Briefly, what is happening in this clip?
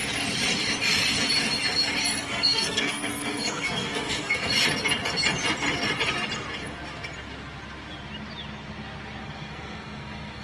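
Tracked excavator travelling, its steel tracks clanking, rattling and squeaking over the engine's steady running.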